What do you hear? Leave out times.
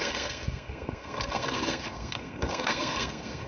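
Light scraping and a few scattered clicks and knocks from hands working on plastic CPVC water pipes.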